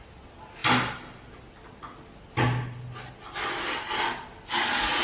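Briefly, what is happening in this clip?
Sheets of paper being handled and slid across the top of a shelf.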